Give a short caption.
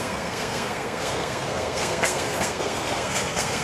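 Freight train of empty center-beam flatcars rolling across a steel bridge: steady wheel and rail noise with repeated sharp clicks.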